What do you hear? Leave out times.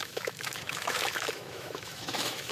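Hands sloshing through muddy water and squeezing a soaked crumbly block.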